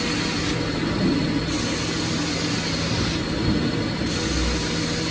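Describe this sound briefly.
Carpet extraction machine's vacuum pulling through a hose and wand dragged across a carpet, giving a steady suction roar.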